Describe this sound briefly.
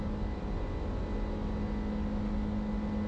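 Steady cockpit noise of an Airbus A310 with its engines running.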